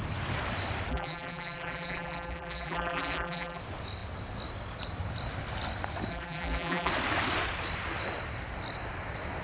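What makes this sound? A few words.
cricket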